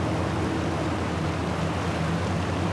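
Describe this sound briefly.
River water rushing steadily over shallow riffles.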